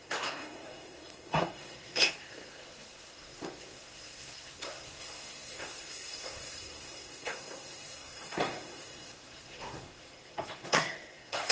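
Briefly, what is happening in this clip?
Rainbow lorikeets pecking and shuffling on a hanging wooden tray feeder: scattered light clicks and taps over a faint steady hiss.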